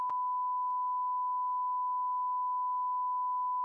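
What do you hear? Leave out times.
Test tone accompanying the SVT2 test card.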